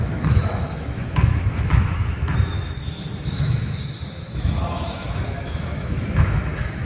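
Basketball bouncing on a hardwood gym floor, a series of irregular low thumps in a large gym, with players' voices around it.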